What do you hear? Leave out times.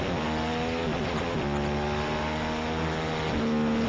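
Racing motorcycle engine heard from onboard at race pace, its pitch climbing hard under acceleration and falling away as it slows for corners.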